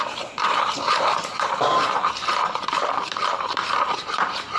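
A spoon clicking and scraping against a plastic mixing bowl as it is stirred, in irregular small clicks, with one short tone about two seconds in.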